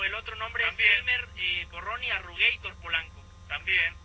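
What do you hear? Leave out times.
A man's voice speaking Spanish over a narrow, tinny telephone line: a phone interview played back from a radio broadcast.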